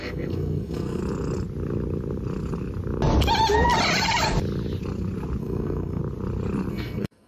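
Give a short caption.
Kitten purring loudly and steadily, close up.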